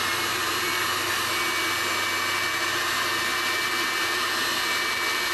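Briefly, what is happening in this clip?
Blower-type cooling fans of the test load run at full speed as a four-cell LiFePO4 bank is discharged at about 235 amps, giving a steady whir with several steady whining tones.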